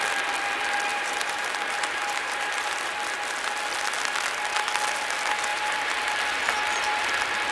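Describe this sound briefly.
Steady hiss of heavy rain with the whine of an Emirates Boeing 777's turbofan engines.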